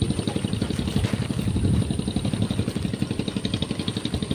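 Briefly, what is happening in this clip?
A small engine running with a rapid, even beat.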